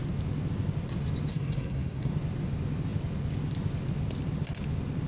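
Scattered small metallic clicks and clinks of steel surgical instruments being handled, with the sharpest pair a little before the end, over a steady low hum.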